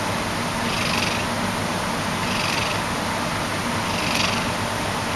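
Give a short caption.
Ragdoll cat purring steadily and softly.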